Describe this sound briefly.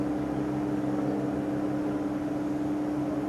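Kazan Ansat light twin-turbine helicopter in flight, a steady turbine whine over rotor noise at an even level.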